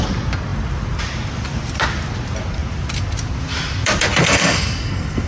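Metal hand tool clicking and clinking: an 8 mm Allen wrench being handled at the outboard's crankcase drain plug. One sharp click about two seconds in and a quick run of clicks near the end, over a low steady hum.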